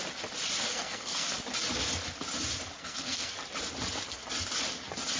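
Short straw hand broom sweeping dry dirt and small stones across an earthen floor, in quick repeated swishing strokes, about three every two seconds.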